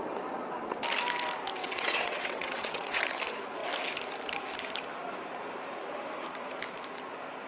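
Paper food wrapper crinkling and rustling as it is handled, starting about half a second in and lasting about four seconds, then only steady room noise.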